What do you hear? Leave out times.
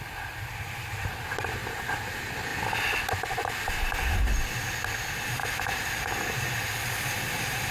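Wind rushing over an action camera's microphone in paraglider flight: a steady noise.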